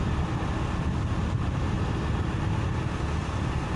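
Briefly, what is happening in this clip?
Steady rumble of a moving motorbike: engine and road noise mixed with wind buffeting the microphone, holding level throughout.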